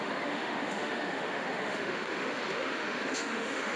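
Steady outdoor background noise, an even rushing hiss with no distinct events, and a few faint clicks.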